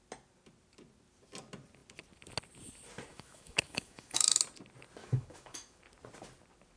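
Ratchet driving a T30 Torx bit against a firmly stuck screw, trying to break it loose: scattered clicks and knocks, with a quick run of ratchet clicking about four seconds in and a low knock just after.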